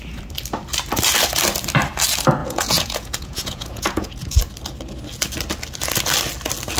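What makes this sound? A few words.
foil wrapper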